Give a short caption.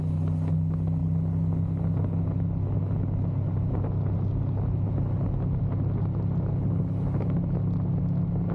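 Touring motorcycle's engine running steadily while riding at road speed, with wind and road noise; the engine note shifts slightly a couple of times.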